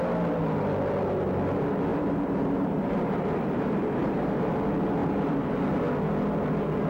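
Race car engines running at speed on the track, a steady loud drone of several overlapping engine notes. Some notes fade out about one and a half and three seconds in as cars pass.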